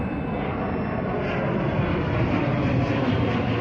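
Jet engines of a twin-engine airliner passing low overhead, a steady noise that grows a little louder partway through.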